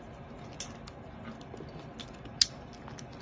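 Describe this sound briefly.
Capuchin monkey eating at close range.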